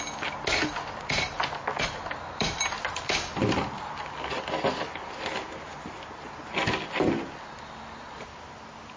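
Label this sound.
power drill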